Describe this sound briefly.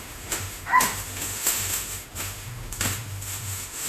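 Plastic bag wrapping crinkling and packing tape ripping as a taped parcel is torn open by hand, in irregular sharp rustles.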